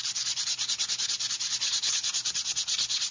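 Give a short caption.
Sandpaper rubbed by hand across a brake pad's friction face in rapid, even back-and-forth strokes, scuffing fingerprints off the pad. A few light handling clicks come first.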